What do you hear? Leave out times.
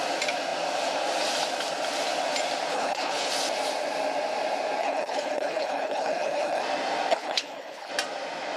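Gas wok burner running with a steady rushing noise while a metal ladle stirs and scrapes in an iron wok, clinking against it.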